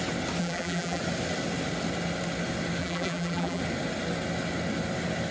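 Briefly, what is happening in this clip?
Beef offal sizzling steadily on a hot iron griddle over a steady mechanical hum, with a few faint clicks of utensils on the metal.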